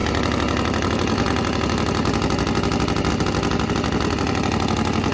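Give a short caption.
Pro mod drag-racing motorcycles, one Harley-engined and one four-cylinder, running their engines loud and at a steady pitch.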